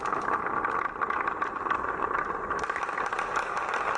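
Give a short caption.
Many marbles rolling and clattering through carved wooden marble-run channels: a steady, dense rolling rattle with frequent small clicks as the marbles knock together. The sound shifts abruptly a few times.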